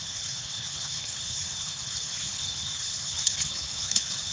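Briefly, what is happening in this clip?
Steady outdoor ambience: a constant high hiss over a low rumble.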